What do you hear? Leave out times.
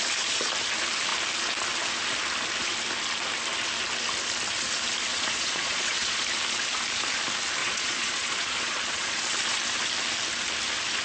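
Whole seasoned fish deep-frying in hot oil.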